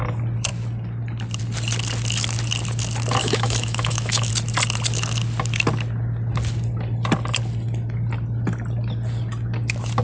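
Small spinning reel and light rod being worked while jigging: scattered clicks, crackles and rubbing, with a faint whine from about one to five seconds in, over a steady low hum.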